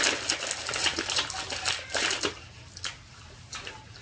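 Plastic foil snack bag crinkling as a hand reaches in and handles the pieces inside: a rapid run of small crackles that thins out after about two and a half seconds.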